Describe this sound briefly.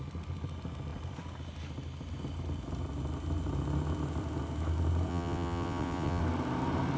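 Rotax 912 ignition test jig running: a VFD-driven three-phase electric motor spins the ignition and generator through a shaft and pulley, firing four open spark plugs.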